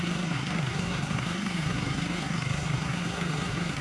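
Small gasoline engine on a chemical transfer pump running steadily at a constant speed, with a fast, even pulse.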